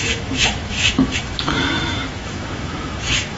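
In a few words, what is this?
safety razor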